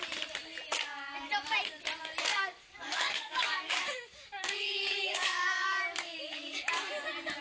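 A group of children singing a chant together while clapping their hands in time, the claps coming as a regular run of sharp strokes under the singing.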